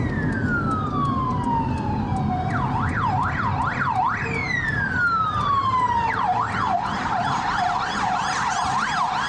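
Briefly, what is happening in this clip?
British police car sirens, heard from inside a car over the low rumble of the road and engine.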